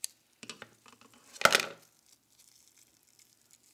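Plastic sausage wrapper being cut and peeled open by hand, crinkling and rustling, with one louder crinkle about one and a half seconds in.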